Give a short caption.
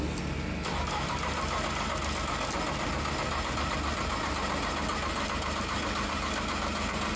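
Tow truck's engine running steadily.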